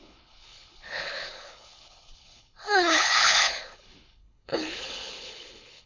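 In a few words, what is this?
breathing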